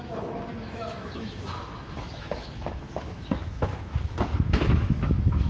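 Short voices at first, then scattered taps and footsteps on a tiled floor. About three and a half seconds in, the footsteps get louder and come with low thuds, as of a phone being carried along at walking pace.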